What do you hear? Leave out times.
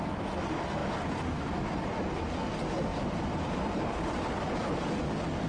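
Tosaden streetcar running along street track, heard from inside the car: a steady rumble of wheels and running gear with a faint steady whine.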